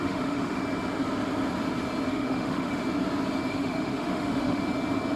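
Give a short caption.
DS3 electric locomotive pulling a passenger train away from the platform.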